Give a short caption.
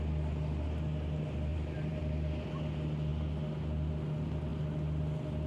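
A car ferry's engines running steadily under way: a deep, continuous drone with a steady higher hum above it, under an even rush of wind and water.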